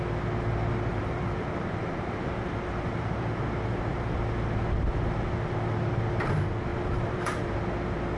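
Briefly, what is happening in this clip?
Kintetsu 1233 series electric train standing at a station with its equipment humming steadily and a constant mid tone.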